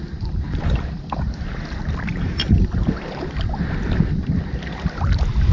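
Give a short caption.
Small boat being paddled: irregular paddle splashes, water lapping and soft knocks against the hull, over a low steady rumble.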